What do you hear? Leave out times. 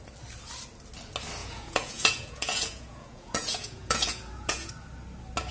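A metal spoon or spatula scraping and clinking against a steel pan as crumbled chhena is added to milk and stirred.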